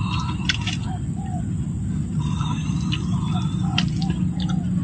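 Outdoor ambience: a bird giving short soft repeated calls over a steady high insect drone and a low steady rushing noise, with a few sharp clicks.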